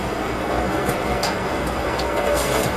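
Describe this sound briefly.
Fish grilling on a foil-lined metal tray: a steady hiss and low rumble with scattered pops and clicks.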